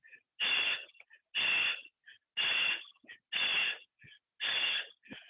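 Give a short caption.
A person breathing hard with exertion.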